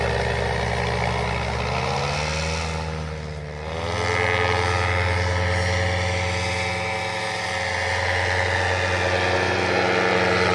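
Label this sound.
paramotor engine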